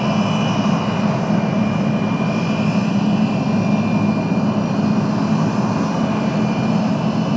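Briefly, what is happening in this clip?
An F-16 fighter's jet engine running at low power on the ground, a steady whine with a low rumble beneath.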